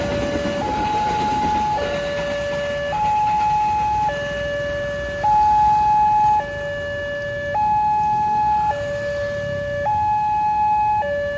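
Railway level-crossing warning siren sounding a two-tone hi-lo signal, switching between a lower and a higher tone roughly every second, over a low rumble of traffic.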